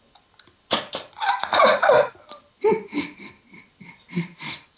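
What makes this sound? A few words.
laughter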